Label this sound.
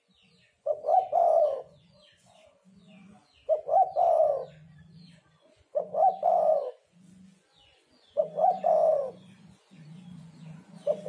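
dove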